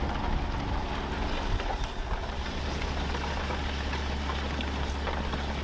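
Tractor engine running steadily under load as it pulls a reversible plough through the soil: a constant low drone with a broad hiss over it.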